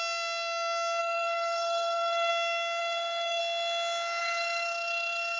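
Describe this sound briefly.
Darley STH-10 electromechanical tornado siren sounding a short alert test.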